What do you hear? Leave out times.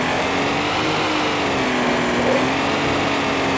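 Electric RC off-road car's motor whining over a steady hiss.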